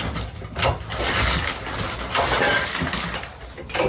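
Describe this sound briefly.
Engine block being hoisted on a shop engine hoist by a lifting chain: a few faint clicks.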